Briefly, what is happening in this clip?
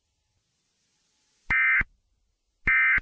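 Emergency Alert System tones for a civil danger warning.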